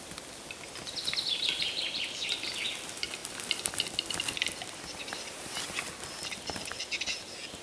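Capercaillie lek: displaying male capercaillie giving dry clicks, with a hissing, scraping phrase about a second in, and more scattered clicks later on.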